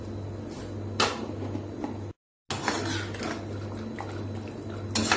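A slotted metal spoon stirring chickpea curry in a metal kadhai, scraping and clanking against the pan, with a sharp clank about a second in and another scrape near the end. The sound cuts out briefly near the middle.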